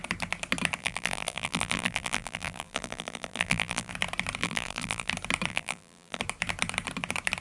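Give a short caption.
Fast, continuous typing on a Cyberboard Terminal mechanical keyboard fitted with Aqua King linear switches and a three-layer tape mod.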